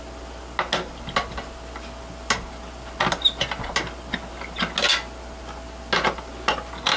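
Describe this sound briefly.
Screwdriver backing out the spring-loaded captive screws of a CPU heatsink in a Dell T320 server: scattered clicks and ticks.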